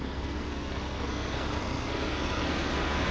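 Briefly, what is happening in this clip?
Motorcycle engine running at low speed.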